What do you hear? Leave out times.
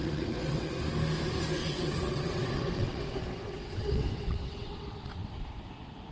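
A JR E231-series electric train accelerating out of the station past the platform, its traction motors whining with a slowly rising pitch over the rumble of the wheels.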